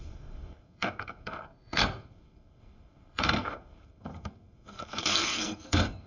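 Metal parts (an aluminium square bar, a ball bearing and a long aluminium rod) being set down on a tabletop: a run of separate clinks and knocks, the sharpest with a short metallic ring about one and a half seconds in. Near the end there is a scrape of about a second as the rod is laid in place, ending in a knock.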